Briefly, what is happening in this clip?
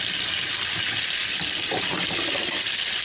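Butter and flour sizzling in a nonstick frying pan as a roux.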